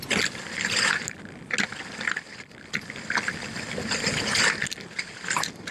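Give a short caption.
Salomon cross-country skis sliding fast over snow, a continuous hiss broken by uneven crunching and scraping.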